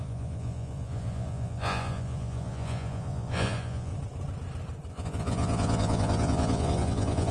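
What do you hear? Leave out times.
Harley-Davidson Street Bob's V-twin engine idling.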